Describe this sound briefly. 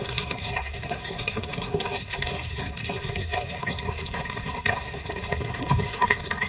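Bathwater slowly draining out of a bathtub: a steady faint trickle and drip of water, with a steady hum underneath.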